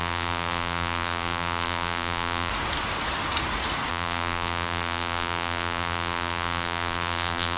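Steady rush of water spilling over a stepped concrete weir, with faint high chirps now and then.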